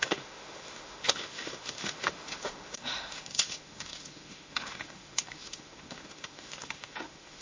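Scattered sharp clicks and light knocks of dry sticks being handled on stones, and a small, freshly lit stick fire.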